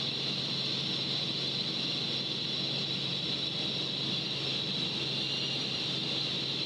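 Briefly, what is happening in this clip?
Helicopter engine and rotor noise heard from inside the cabin in cruise flight.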